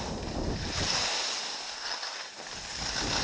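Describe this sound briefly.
Wind rushing over a camera microphone while skiing, mixed with the scrape of skis on hard-packed snow.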